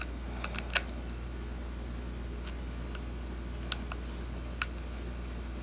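Scattered small, sharp clicks of a precision screwdriver tip working the tiny screws of a metal bracket on an iPhone 6s screen assembly, the loudest about half a second in and again about four and a half seconds in, over a steady low hum.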